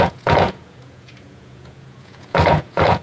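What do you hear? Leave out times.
Metal spoon scraping and tapping against a dosa in a pan as chutney is spread over it: short scrapes and taps in small clusters, with quiet gaps between.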